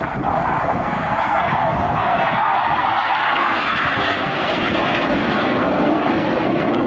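Loud, steady jet noise from a BAE Hawk 127 jet trainer's Rolls-Royce Turbomeca Adour turbofan as the aircraft flies overhead in a display. A faint tone within the noise slowly falls in pitch over the first few seconds.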